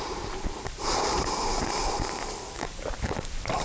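A man chewing an extremely salty challenge chip close to a clip-on microphone: many wet mouth clicks and heavy breathing through the nose, with a long noisy breath from about one to two and a half seconds in.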